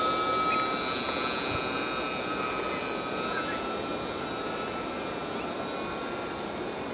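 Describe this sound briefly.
Brushless electric motor and propeller of a UMX micro J-3 Cub RC plane whining in flight.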